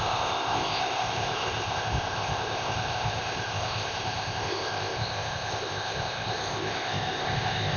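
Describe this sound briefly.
Hot air gun running steadily, its fan and blowing air making an even hiss as it melts the tip of a hot-glue stick.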